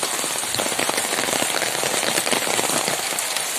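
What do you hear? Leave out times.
Steady rain falling, with scattered sharp ticks of drops.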